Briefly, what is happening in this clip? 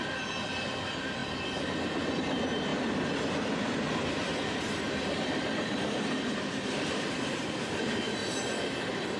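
Freight train's tank cars and covered hopper cars rolling past close by: a steady, loud noise of steel wheels running on the rails, with a thin high squeal of wheels held over it.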